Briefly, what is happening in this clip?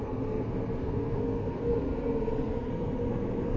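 Tokyo Metro Tozai Line train running in the tunnel, heard from inside the car: the steady hum of its permanent-magnet synchronous traction motors over the rumble of the wheels on the rails.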